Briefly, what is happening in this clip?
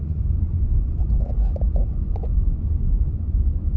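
Steady low rumble of a car driving on a paved city street, heard from inside the cabin: engine and road noise.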